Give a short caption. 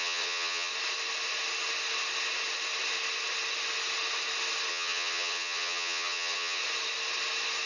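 Countertop blender motor running steadily, with a steady whine, pureeing cooked tomatoes, serrano chiles and garlic with oil into a salsa.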